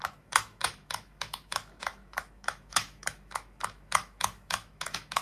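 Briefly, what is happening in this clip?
Silicone pop-it fidget toys being popped bubble by bubble with a fingertip.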